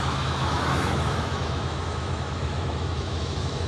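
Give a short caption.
Diesel-electric freight locomotives under power as the train approaches: a steady low engine drone that grows gradually louder, with a few swells of hiss over it.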